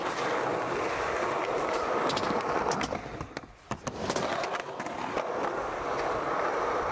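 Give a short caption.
Skateboard wheels rolling on concrete, broken by sharp clacks of the board popping and landing.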